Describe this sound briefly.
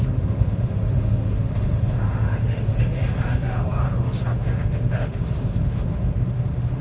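Steady low rumble of a car's engine and tyres heard from inside the cabin while driving, with a few scattered brief clicks and faint voices in the background.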